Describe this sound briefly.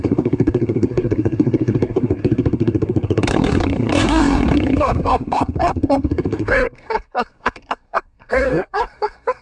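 Husqvarna motorcycle's single-cylinder engine running loud with a rapid, even exhaust beat, through an aftermarket silencer that has worked loose.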